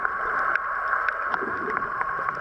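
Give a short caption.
Underwater sound picked up by a camera in its waterproof housing: a steady muffled hiss with many scattered clicks and a few low thuds.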